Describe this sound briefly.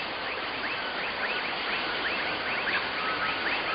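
Tropical forest ambience.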